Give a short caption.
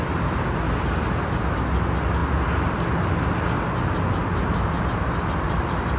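A chestnut-backed chickadee giving a few short, very high-pitched calls.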